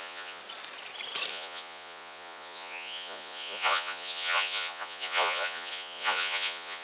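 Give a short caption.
Steady high trilling of crickets or similar insects, with scattered small splashes and sloshes of water and mud.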